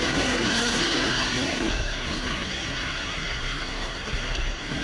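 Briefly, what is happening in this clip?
Dirt bike engines revving up and down with the throttle, the on-board bike loudest, heard from a helmet-mounted camera over steady rushing noise.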